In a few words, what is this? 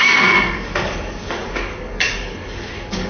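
cordless drill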